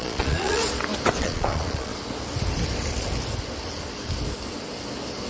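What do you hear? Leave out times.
Electric dirt bike, a Razor MX650 fitted with an 11,000-watt 80-volt Electro & Co. motor kit, riding past on pavement.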